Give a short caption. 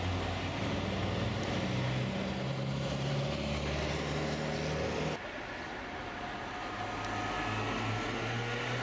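Classic cars driving slowly past, their engines running and pulling away with the pitch stepping up and down.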